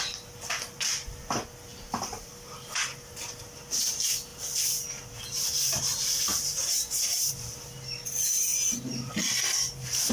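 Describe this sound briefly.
Scattered knocks, clinks and brushing sounds of someone moving things about and sweeping in a shop, over a faint steady hum.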